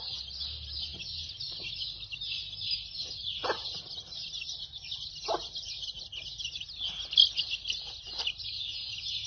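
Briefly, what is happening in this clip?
A brood of newly hatched chicks peeping in a continuous high chorus. Over it.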